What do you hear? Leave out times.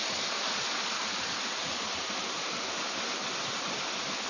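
Steady, noisy rush of water from a small cascade (grojogan) at a fish-pond outflow, pouring into the pool below.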